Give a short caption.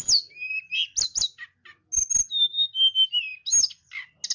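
Male hill blue flycatcher (sulingan gunung) singing a loud, rapid, unbroken stream of varied high whistles, slurred notes and short trills.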